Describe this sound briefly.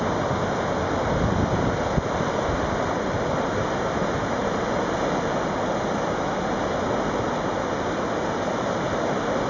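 River Greta in flood: fast, muddy floodwater rushing steadily past the bank.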